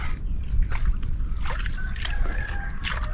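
Muddy water sloshing and splashing in short, irregular bursts at a waterlogged crab burrow.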